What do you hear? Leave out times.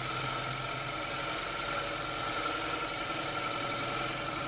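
Gouge cutting a spinning dry wood blank on a Record Power Coronet Herald lathe: a steady rasping hiss of wood being cut over the lathe's quiet running. It is a fairly hefty cut in dry wood, and the lathe keeps its speed without labouring.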